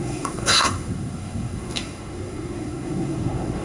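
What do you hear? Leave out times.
Wooden rings and blocks of a Melissa & Doug geometric stacker clacking as they are handled and set down: a few separate knocks.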